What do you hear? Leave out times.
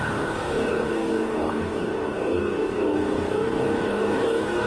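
ATV engine running on a snow track ride, its pitch rising and falling gently as the throttle is eased on and off, with a higher whine moving along with it.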